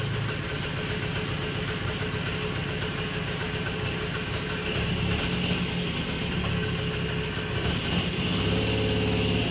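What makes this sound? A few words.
quad engine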